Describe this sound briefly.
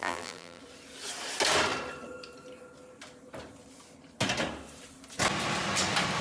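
Metal pizza pan clanking against the oven rack as it is slid in, one clank ringing on briefly.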